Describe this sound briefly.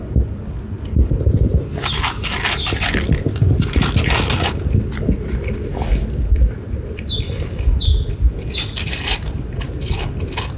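Two cats crunching dry kibble close by, with many quick irregular crunches. Small birds chirp in the background.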